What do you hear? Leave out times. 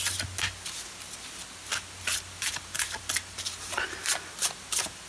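Tarot cards being shuffled by hand, heard as a quiet run of short, irregular flicks and slaps of card against card.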